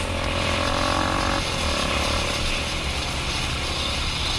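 Single-cylinder four-stroke trail motorcycle running at a steady cruise on a dirt road, heard from the bike with heavy wind buffeting on the microphone.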